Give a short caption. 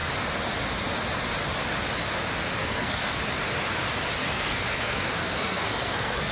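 Tortum Waterfall pouring over a rock face: a steady rush of falling water.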